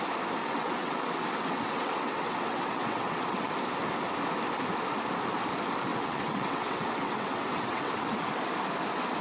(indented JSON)
{
  "title": "Griffith Park, Dublin, Co. Dublin, Ireland - Tolka at Large Weir",
  "date": "2015-05-13 11:00:00",
  "description": "Bealtaine workshops with older people exploring the soundscape and landscape of the River Tolka as it flows through Griffith Park in Drumcondra, Dublin. Recordings were made through a series of walks along the river. The group reflected on these sounds through drawing and painting workshops in Drumcondra library beside the park.",
  "latitude": "53.37",
  "longitude": "-6.26",
  "altitude": "11",
  "timezone": "Europe/Dublin"
}